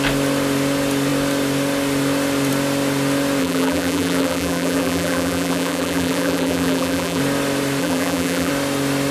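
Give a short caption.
Cleansky electric street sweeper running in place with its water spray on: a steady machine hum holding several fixed tones, over an even hiss of water spraying from the front nozzle bar and the spinning side brushes. A few faint ticks break in now and then.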